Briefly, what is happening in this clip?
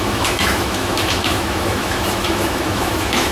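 Two dogs moving about a food bowl on a hard floor: scattered light clicks and taps.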